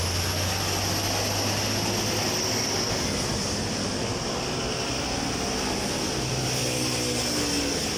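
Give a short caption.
Road traffic on a multi-lane highway: vehicles passing steadily.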